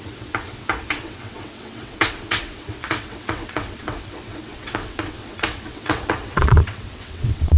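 Chalk writing on a blackboard: a scatter of faint short taps and clicks as the letters are formed. This is followed by a few louder, dull thumps in the last three seconds.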